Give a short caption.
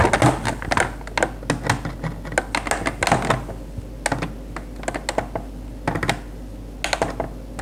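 Irregular small clicks and knocks of the hollow plastic body of a Fisher-Price Alpha Probe toy being handled and turned over while its small screws are worked with needle-nose pliers.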